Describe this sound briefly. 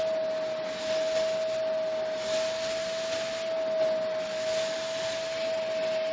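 Vacuum cleaner running steadily, a constant whine over a rush of air, with its bare wand (carpet beater detached) sucking along a cat's fur. The air noise swells and eases slightly as the wand is stroked over the cat.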